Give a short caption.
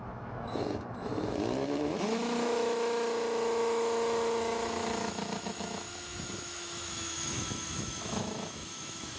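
Power drill with a twist bit drilling through the plastic hinge of a trash can lid: the motor whines steadily in several runs with short pauses.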